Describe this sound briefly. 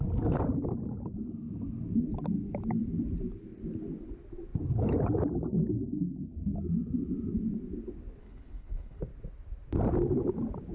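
A scuba diver's exhaled bubbles from the regulator, heard underwater.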